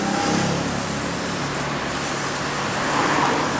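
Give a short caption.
Aerosol spray-paint can hissing in repeated bursts with short breaks as a slogan is painted on a brick wall.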